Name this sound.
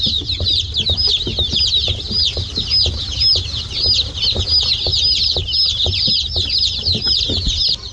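chicks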